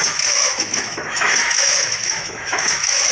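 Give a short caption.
Hexagonal chicken wire mesh machine running at speed, twisting and weaving wire into mesh with a continuous metallic clatter and rattle.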